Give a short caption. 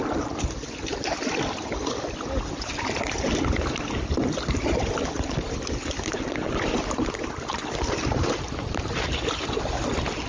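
Kayak paddle strokes splashing and dripping in calm sea water.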